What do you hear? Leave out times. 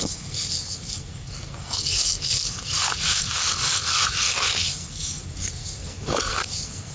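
Moulded baking soda blocks crumbled between fingers.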